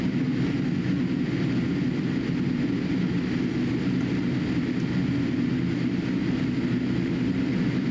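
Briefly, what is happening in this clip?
Cabin noise inside a Boeing 787-8 jetliner taxiing: a steady low drone from the engines at taxi power.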